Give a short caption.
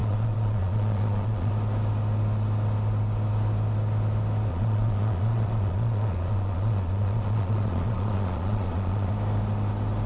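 Cessna 182 engine and propeller drone, heard steadily inside the cabin as a deep, even hum that does not change.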